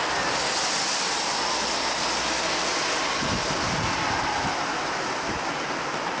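Steady hiss of wind across the microphone, with a few low buffeting gusts about three and a half to five and a half seconds in.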